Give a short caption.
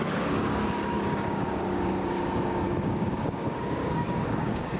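Rental race kart's engine running hard on track, heard onboard from the driver's helmet, its pitch dipping and climbing again and again through the corners, over a constant rushing noise.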